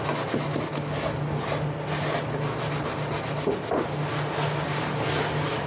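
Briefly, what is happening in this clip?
Hand scrubbing on the wooden surface of a solid mahogany desk: a steady rubbing, broken by a few sharp knocks.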